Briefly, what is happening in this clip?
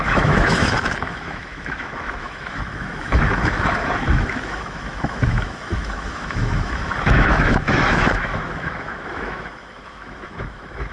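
Whitewater rushing and splashing against a canoe running rapids, with frequent short low thumps.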